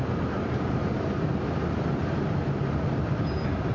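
Steady running noise of an R68 subway car moving at speed, heard from inside the car: wheels on rail and traction motors, an even low rumble.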